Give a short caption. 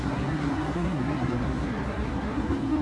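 Commuter passenger train standing at a platform, giving off a steady hum and rumble from its equipment.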